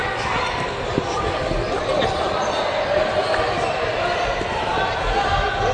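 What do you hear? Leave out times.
Busy sports-hall background: indistinct voices of coaches and spectators from around the mats, with scattered thumps and knocks.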